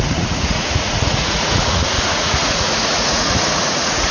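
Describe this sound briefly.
Small waves breaking and washing up on a sandy shore.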